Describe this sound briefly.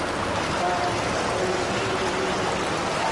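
Steady rush of running water in an indoor swimming pool, with a man's voice murmuring faintly underneath it.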